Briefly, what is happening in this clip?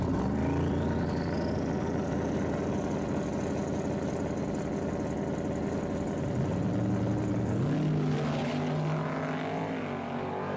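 Turbocharged drag-racing pickup engine idling with a steady rumble on the starting line.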